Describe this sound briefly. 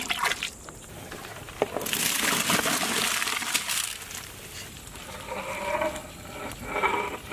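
Rice being tipped into a large pot of boiling water, in two long rushing, splashing pours.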